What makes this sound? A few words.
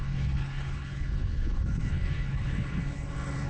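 RC plane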